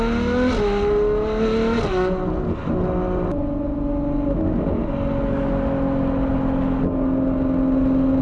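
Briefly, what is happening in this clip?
Ferrari 812 GTS's 6.5-litre naturally aspirated V12 through a Novitec exhaust, heard from the driver's seat.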